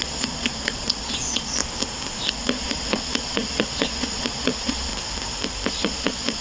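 PSB7 spirit box sweeping the AM band at a 250 ms rate: a fast run of sharp clicks, about four a second and uneven in loudness, over faint radio static.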